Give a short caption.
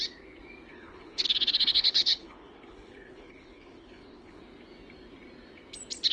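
Eurasian blue tit singing: three high, rapid trills.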